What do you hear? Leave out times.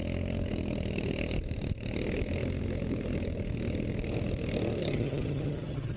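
Quad bike (ATV) engine running steadily close by.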